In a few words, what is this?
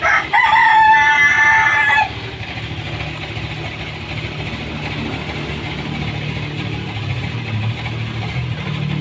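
scooter engine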